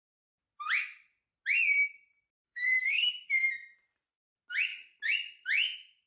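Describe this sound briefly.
Sheepdog herding whistle commands: a series of sharp, high whistle blasts in short groups with silent gaps. Most are quick upward-sweeping notes.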